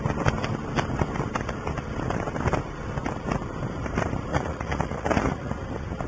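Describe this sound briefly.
A vehicle's engine running steadily while driving, with wind buffeting the microphone and road rumble.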